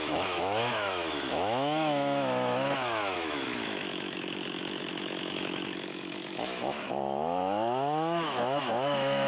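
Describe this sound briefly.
Two-stroke chainsaw revved up and down again and again, falling back between revs to a low, sagging idle. The idle speed is set a little too low for the cold.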